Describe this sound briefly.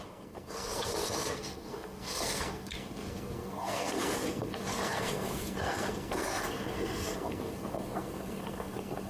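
Two people slurping and chewing jjapagetti black-bean instant noodles: loud, irregular slurps come thick and fast.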